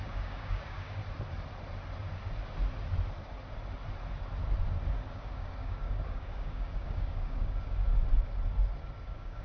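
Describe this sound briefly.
Car driving along, a steady low rumble of road and wind noise.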